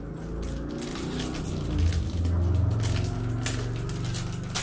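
A foil trading-card pack crinkling in the hands and being pulled open, with sharp crackles of the foil near the end.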